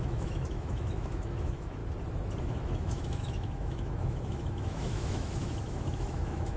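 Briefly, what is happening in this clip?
Engine and road noise inside the cabin of a moving vehicle: a steady low rumble with tyre hiss that swells at times.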